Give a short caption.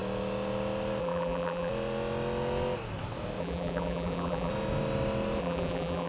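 2016 Yamaha R1's crossplane inline-four, breathing through a cheap aftermarket slip-on exhaust tip, pulling through traffic.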